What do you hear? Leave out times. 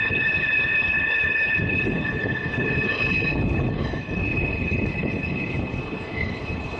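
Double-stack intermodal freight cars rolling past with a steady low rumble, their steel wheels squealing on the rails.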